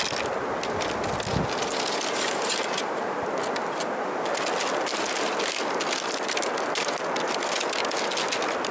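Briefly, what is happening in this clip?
Split bamboo strips crackling and clicking as they are worked into a woven basket, in quick irregular snaps, over a steady rushing background.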